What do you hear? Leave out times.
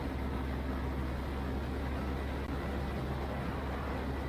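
Vittorazi Atom 80 single-cylinder two-stroke paramotor engine running steadily in flight under power, with the rush of air over the harness-mounted camera.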